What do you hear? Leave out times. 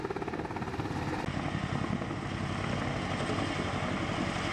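Military helicopters running loud and steady.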